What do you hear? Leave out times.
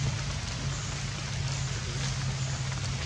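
Steady rain falling, an even hiss without pauses, over a constant low hum.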